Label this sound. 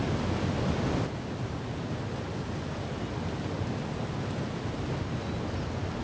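waterfall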